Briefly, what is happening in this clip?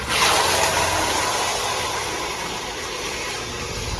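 Toto CT705 flushometer toilet flushing.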